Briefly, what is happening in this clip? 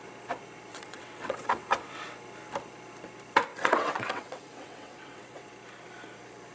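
Hard plastic shell of an iPulse jukebox speaker being handled and pried apart: scattered clicks, knocks and rubbing of plastic parts.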